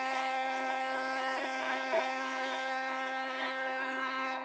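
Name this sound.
train horn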